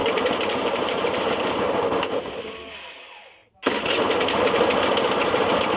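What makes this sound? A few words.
scooter engine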